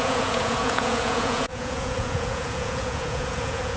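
Many honeybees buzzing in flight, a steady hum; about two seconds in it drops suddenly to a quieter buzz.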